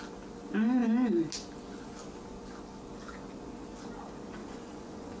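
A woman makes a short hummed 'mmm' about a second in while eating French fries, followed by a sharp click; faint clicks of chewing and mouth sounds run through the rest.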